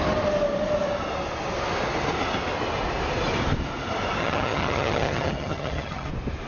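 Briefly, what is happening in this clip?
Electric freight train passing close by on the Brenner railway, carrying lorry trailers on its wagons.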